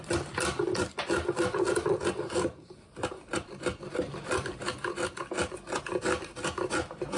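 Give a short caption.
Buck Bros bent chisel paring wood, pushed by hand along a groove in a wooden board: a quick run of crisp clicks and scrapes as the edge lifts off chips.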